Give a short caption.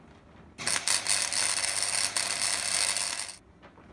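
MIG welder seam welding a steel bracket onto a chassis rail: a steady crackling hiss from the arc with a low buzz under it. It comes in three long runs.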